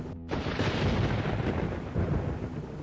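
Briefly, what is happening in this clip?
A loud, continuous rumbling noise.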